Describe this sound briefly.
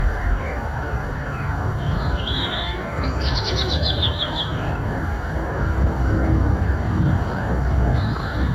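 Small birds chirping in short bursts, in two spells, over a steady low outdoor rumble.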